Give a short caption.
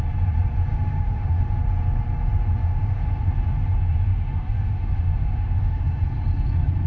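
Steady low rumble of a vehicle on the move.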